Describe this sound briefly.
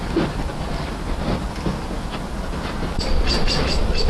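Hammer tapping rapidly on a plywood boat hull.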